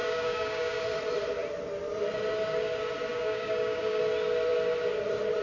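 Tweetsie Railroad No. 12's narrow-gauge steam locomotive whistle blowing one long blast, a steady chord of several notes with a hiss of steam beneath it.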